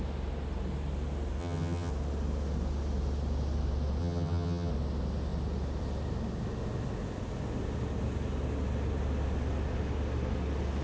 Saint-Pierre-d'Autils, France - Boat
A boat is passing by on the Seine river, going to Rouen. It's the Orca boat, a double boat transporting sand.
22 September